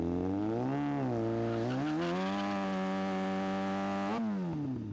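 Kawasaki Ninja ZX-6R inline-four engine revved hard for a burnout, the rear tyre spinning in place. The revs climb, dip briefly about a second in, climb again and hold steady for a couple of seconds, then fall away near the end.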